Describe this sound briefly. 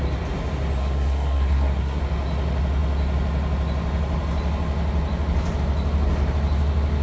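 Interior of a Scania L94UB single-deck bus on the move: the diesel engine drones steadily.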